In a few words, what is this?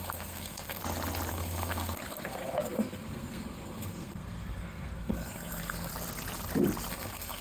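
pouring water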